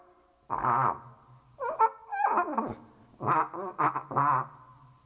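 Short pitched calls blown through a homemade wind instrument made of coiled clear plastic tubing, about seven in a row. Each call slides and wavers in pitch. They stop about four and a half seconds in.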